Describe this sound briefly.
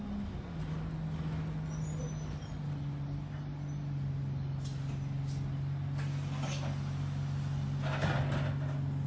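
Inside a moving Alexander Dennis Enviro 200 single-deck bus.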